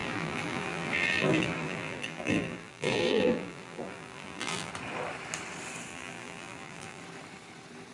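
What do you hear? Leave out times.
Chicken pieces and small potatoes simmering in sauce in a pan, with a steady bubbling sizzle.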